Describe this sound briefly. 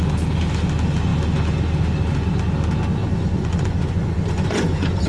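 1966 Ford Country Sedan station wagon's big-block V8 idling steadily with an even low pulse.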